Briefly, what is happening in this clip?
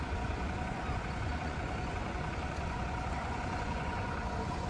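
City street traffic: a steady low rumble of buses and cars idling and moving, with a faint steady hum over it.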